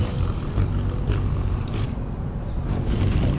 Emerald Dove Dr, Santa Clarita, CA, USA - World Listening Day: Hummingbirds
I've spent the past couple of months recording hummingbirds. I've got about 7 hours worth now. This is a really active 4 minute clip I just got this morning.
It's a trinaural recording from an array I designed myself.